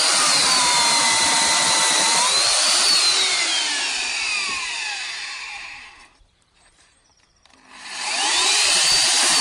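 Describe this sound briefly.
Corded electric chainsaw cutting a log in three runs.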